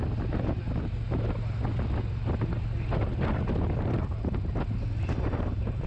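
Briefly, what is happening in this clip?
Loud, steady wind rush buffeting the microphone on a 2020 Indian Challenger touring motorcycle riding at road speed. Its liquid-cooled V-twin engine runs steadily as a low hum underneath.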